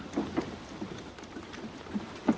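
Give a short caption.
Irregular knocks and slaps over a steady noisy background, from dough and wooden boards being handled for bread making at a clay oven.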